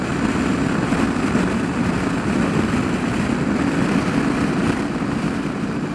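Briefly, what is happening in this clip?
KTM 1290 Adventure's V-twin engine running at a steady cruise, mixed with wind and tyre noise as the motorcycle is ridden.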